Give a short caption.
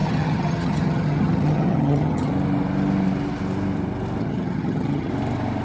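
Lawn mower running steadily through the grass.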